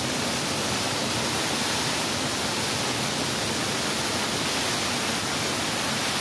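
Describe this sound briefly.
Wall saw cutting into a concrete wall: a loud, steady rushing noise that holds unchanged throughout.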